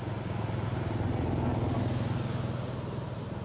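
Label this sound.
vehicle engine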